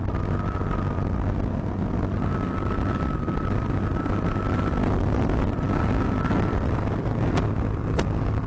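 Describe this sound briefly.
Motorcycle engine running steadily at a cruise of about 65 km/h, with wind and road noise over the microphone.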